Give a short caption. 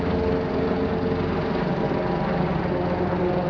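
Large helicopter hovering overhead: a steady drone of rotor and turbine engines, even in pitch and level throughout.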